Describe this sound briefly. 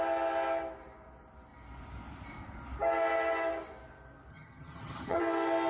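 Diesel freight locomotive's air horn sounding the grade-crossing signal as it approaches: a chord of several tones in a long, a long, a short and a final long blast, with a faint bell ringing steadily between the first two blasts.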